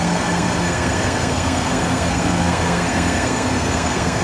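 APEX UV 6090 flatbed printer standing idle, its fans giving a steady whirring hum with a faint high whine.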